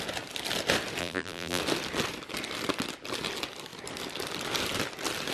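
Plastic mail satchel and its plastic wrapping crinkling and rustling continuously as hands pull them open and dig through them.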